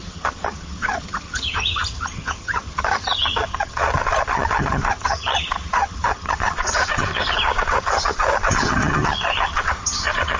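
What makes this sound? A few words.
squirrel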